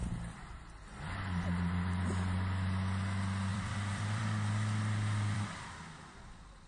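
Compact 4x4 SUV's engine revved and held at high revs for about four seconds while the car struggles to drive out of loose soil where it is stuck, then dropping back near the end.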